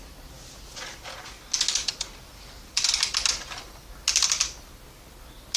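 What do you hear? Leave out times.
The plastic ratchet mechanism of a Bruder Liebherr toy crane being worked by hand, making about ten quick runs of rapid clicks.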